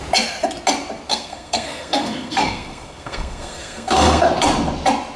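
Footsteps on a wooden stage floor: an uneven run of sharp knocks, about two a second, with a louder, longer rough sound a little over halfway through.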